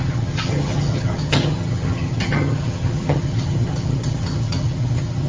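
Scattered light clicks and taps, irregularly spaced, over a steady low electrical hum.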